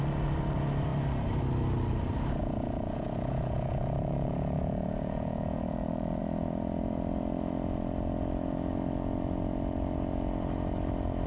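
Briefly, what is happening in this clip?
Dirt bike engine running under way at a steady level.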